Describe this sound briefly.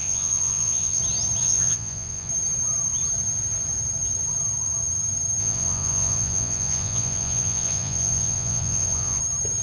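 Steady high-pitched insect drone with birds chirping over it.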